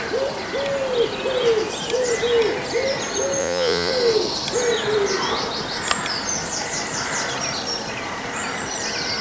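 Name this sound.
wood pigeon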